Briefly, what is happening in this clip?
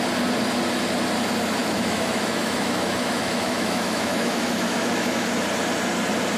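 Hud-Son Oscar 52 portable bandsaw mill running steadily as its band blade cuts through an oak log: a loud, even engine drone with the sawing noise over it.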